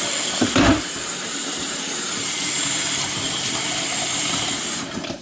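Kitchen tap running into a bowl in the sink, a steady splashing hiss that shuts off near the end, with one sharp knock about half a second in.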